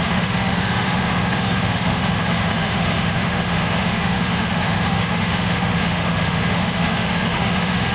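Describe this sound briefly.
Pratt & Whitney R-1830 Twin Wasp radial aero engine from a B-24 Liberator running steadily on a test stand, its propeller turning.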